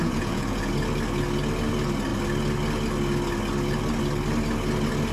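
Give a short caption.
Utility bucket truck's engine running steadily while the aerial boom and bucket are worked.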